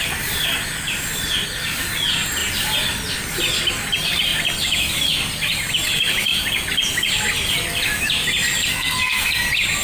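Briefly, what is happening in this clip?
Birds calling in the morning.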